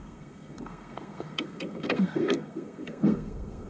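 Handling noises as a rubber bungee cord is stretched and hooked onto a metal bracket on a wooden swing-set post: scattered small clicks and rustles, with one sharp click a little past three seconds in.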